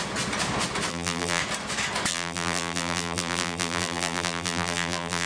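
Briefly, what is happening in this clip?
Amanco 8 HP Mule Team horizontal petrol hit-and-miss stationary engine running, with a rapid, steady mechanical clatter.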